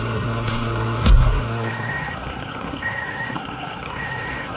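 Vehicle engine hum with a heavy thump about a second in, then three short, even high beeps a little over a second apart, like a reversing alarm.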